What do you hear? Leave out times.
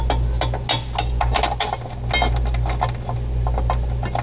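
Scattered metal clinks and clicks of tow-hitch bolts and washers being handled and started by hand, over a steady low hum.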